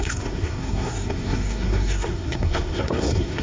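Close-up chewing and lip-smacking of a man eating a mouthful of grilled catfish, with many small wet mouth clicks and a louder chew about three seconds in.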